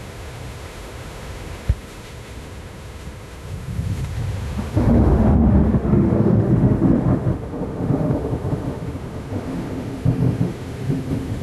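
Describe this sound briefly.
Downpour of rain hissing steadily.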